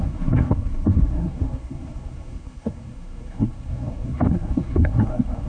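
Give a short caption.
Water sloshing and slapping against a plastic sit-on-top kayak hull at sea, with wind buffeting the microphone and frequent short knocks and taps.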